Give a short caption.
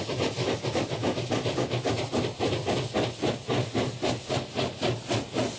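Two China Railways QJ 2-10-2 steam locomotives working a train together, their exhaust beating a fast, even rhythm of chuffs with steam hiss. The chuffs grow louder and denser as the engines come close.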